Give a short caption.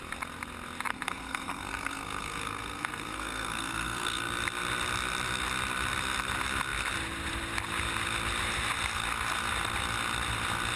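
Dirt-bike engine running hard under way over a steady noisy rush. Its pitch climbs as it accelerates and drops back at gear changes several times.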